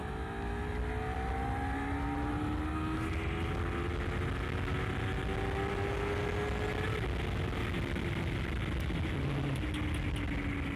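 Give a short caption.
Honda CBR250RR's 250 cc parallel-twin engine accelerating hard in Sport+ mode, heard from the rider's seat.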